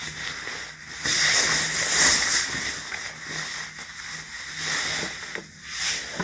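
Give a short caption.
Fabric rustling close to a phone microphone: a jacket being shifted and pulled about, in several hissy bursts.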